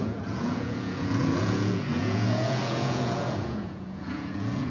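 Two modified tough-truck engines racing, revving up and backing off several times so that their pitch rises and falls through the turns.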